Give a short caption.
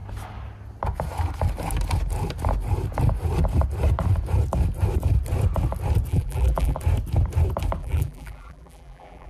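A block of butter is rubbed up and down a metal box grater in quick, rhythmic scraping strokes, each with a dull low thud. There are two runs of grating with a short pause between them.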